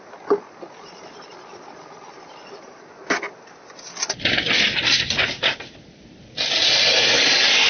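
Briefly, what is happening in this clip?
Sharpening stone of a guided knife-sharpening system rasping along the edge of an M390-steel chef knife.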